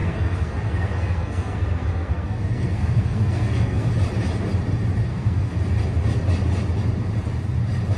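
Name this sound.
train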